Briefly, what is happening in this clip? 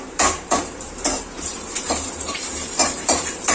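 Steel spoon stirring coconut pieces frying in ghee in a kadhai.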